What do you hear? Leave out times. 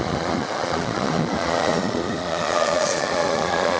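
JR East E217 series electric commuter train passing close, its traction motors whining in several tones that fall slowly in pitch as it slows, over the rumble of wheels on rail.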